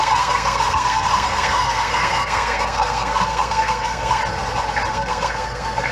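A gummy bear burning in molten potassium chlorate in a test tube: a steady, loud fizzing hiss from the violent reaction, slowly fading.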